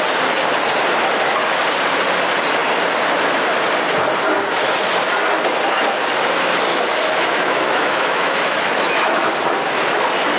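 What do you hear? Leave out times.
Caterpillar and Hitachi excavators working a demolition rubble pile: engines running under a constant clatter and scraping of broken concrete and steel.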